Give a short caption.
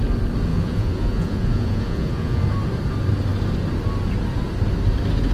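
Chairlift running uphill, heard from a chair: a steady low rumble with a faint hum throughout.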